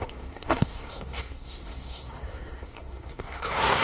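A few soft knocks and rustles of a phone being handled, then a louder steady hiss that starts near the end.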